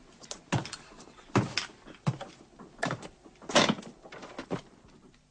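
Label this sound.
knocks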